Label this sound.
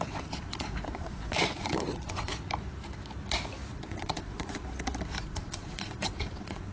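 camera mount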